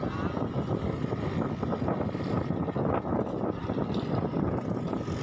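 Wind buffeting the microphone over the engine and road noise of a moving vehicle: a loud, steady rumble.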